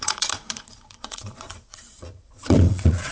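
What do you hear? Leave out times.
Plastic LEGO bricks and Technic parts clicking, rattling and rubbing as they are handled and pressed together by hand.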